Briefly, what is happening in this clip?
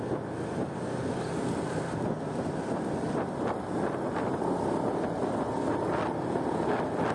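Wind buffeting the microphone of a phone carried on a moving motorcycle, a steady rush of wind noise with the motorcycle's engine running underneath.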